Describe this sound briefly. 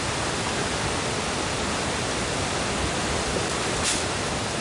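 A steady, even hiss.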